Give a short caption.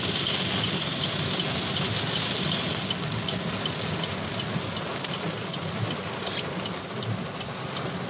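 Heavy rain on a moving car and tyres hissing through water on a flooded road, heard from inside the car over a low road rumble.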